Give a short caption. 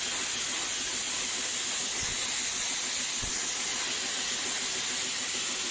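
Handheld air plasma cutter torch hissing steadily as it cuts through oil-drum sheet steel: a constant high hiss of the compressed-air arc.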